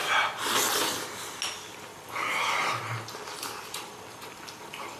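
A person eating hot pot close to the microphone: two long noisy mouth sounds of slurping and eating, one at the start and one in the middle. A sharp click of chopsticks against a metal bowl comes between them.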